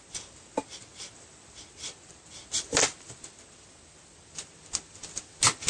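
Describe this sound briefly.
Small clicks and taps of hands handling a marker and paper on a table.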